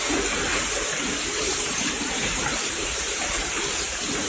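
Artificial downpour of Random International's Rain Room installation: a steady rush of water falling from the ceiling and splashing onto the floor.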